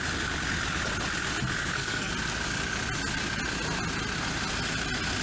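Land Rover Defender engines idling, a steady rumble, as one Defender creeps forward over gravel; two brief low bumps, about one and a half seconds in and near the end.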